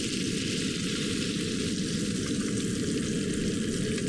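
Melting butter and cooking oil sizzling in a frying pan on a portable gas camp stove, a steady hiss with scattered tiny pops, over a steady low rumble.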